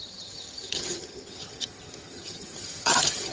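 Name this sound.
knock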